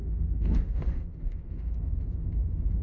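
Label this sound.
car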